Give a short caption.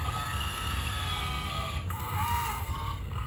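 Electric motor and hydraulic pump of a 1:14 RC Caterpillar 988 wheel loader whining as the controls are worked. It comes in a run of short whines that rise and fall in pitch.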